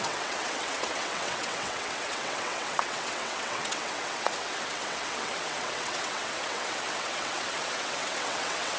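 Steady hiss of falling water, with a few sharp ticks between about two and a half and four and a half seconds in.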